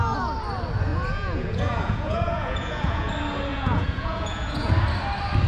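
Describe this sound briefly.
Youth basketball game in a gym: a basketball bouncing on the hardwood court, sneakers squeaking, and indistinct voices of players and onlookers carrying through the echoing hall.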